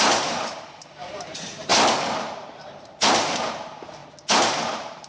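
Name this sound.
pistol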